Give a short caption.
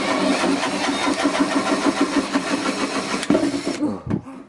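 Cordless drill with a wood-boring bit cutting a hole through a plastic enclosure lid, the bit shaving the plastic.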